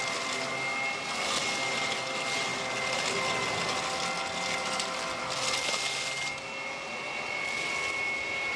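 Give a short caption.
AHWI SF1100 tractor-mounted stump grinder running steadily under load, its cutter head grinding a stump and roots into chips in the soil, with a steady high whine over the machine noise.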